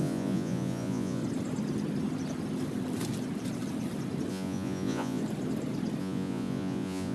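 Steady low background hum, with a few faint rustles and clicks as a thin stick and fishing line are handled among paddy rice plants.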